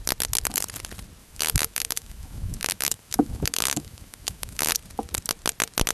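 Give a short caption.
A chisel being struck over and over, chopping out the waste between dovetails in a pine board.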